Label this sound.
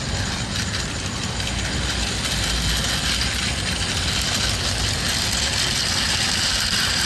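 toy train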